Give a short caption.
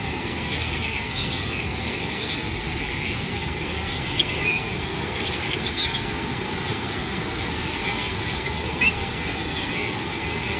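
Many small wild birds chirping and calling in short, quick notes over a steady background hiss, with a faint steady high tone under them.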